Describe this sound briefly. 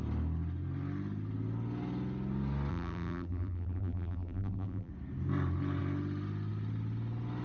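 Chevy pickup's engine heard from inside the cab, revving up under acceleration.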